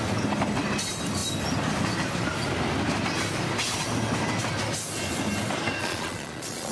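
Freight train's double-stack intermodal well cars rolling past, with steel wheels rumbling and clacking over the rail joints and crossing. The sound fades near the end as the last car goes by.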